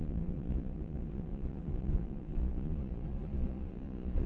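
Cabin noise inside an Airbus A320 rolling out on the runway just after touchdown: a steady low engine drone and wheel rumble with a constant low hum.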